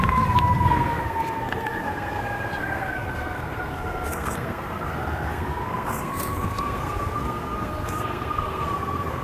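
A distant siren wailing slowly, its pitch falling over about five seconds, then rising and starting to fall again. Low rumbling noise comes at the start.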